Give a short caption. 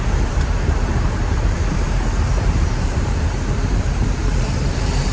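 A car driving, heard as a steady low rumble of road and tyre noise with the engine underneath.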